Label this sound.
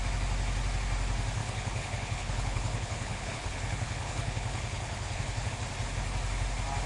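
motorcycle engine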